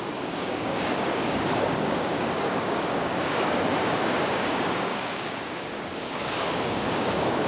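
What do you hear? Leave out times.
Ocean surf.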